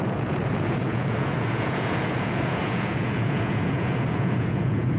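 Continuous rumble of an atomic bomb test explosion, a dense, even noise that holds steady at full loudness.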